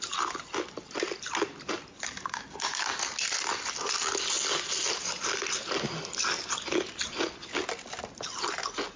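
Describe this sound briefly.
Ice being bitten and chewed.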